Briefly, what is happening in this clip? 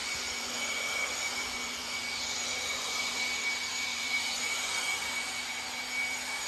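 Blower running steadily with a constant high whine, blowing dust off the floor.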